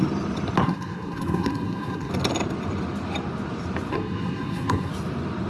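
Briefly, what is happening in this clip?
A rusty hacksaw frame being handled and taken apart on a wooden bench: scattered light metal clicks and knocks.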